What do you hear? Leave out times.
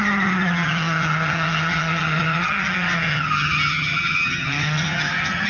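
BMW E36 318is 1.8-litre four-cylinder engine revving hard while the car drifts.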